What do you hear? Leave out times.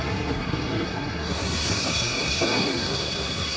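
Cordless drill with its bit against a floor panel.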